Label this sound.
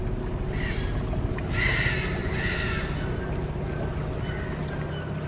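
bird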